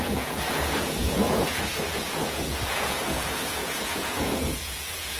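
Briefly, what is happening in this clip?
Forced-air dog dryer blowing through its hose nozzle onto a dog's coat: a steady, loud rush of air.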